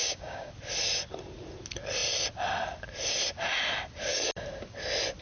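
A woman's faint, hissing breaths through pursed lips, repeated roughly once a second, about eight in a row: the puffing of someone eating meat dipped in fiery chili sauce.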